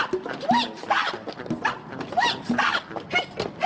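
A dog barking, a string of short barks about every half second.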